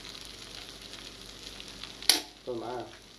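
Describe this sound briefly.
Wheat noodles and vegetables sizzling in a hot kadai as they are stir-fried with a metal slotted spatula, a steady hiss throughout.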